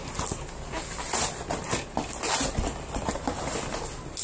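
Yellow snap-off utility knife cutting through a cardboard box, with irregular scraping, rustling and handling of the cardboard. A sharp click about one and a half seconds in is the loudest sound.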